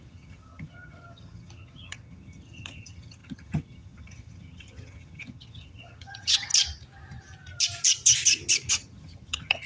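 Small puppies squeaking and whimpering as they wrestle, with louder bursts of high-pitched squeals from about six seconds in.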